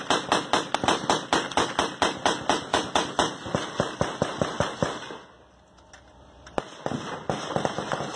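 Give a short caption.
Automatic gunfire in a firefight.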